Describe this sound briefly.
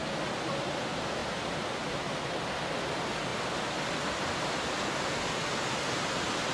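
Waterfall.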